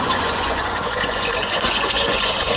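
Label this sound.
running water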